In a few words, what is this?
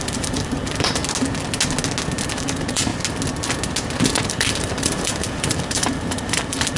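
campfire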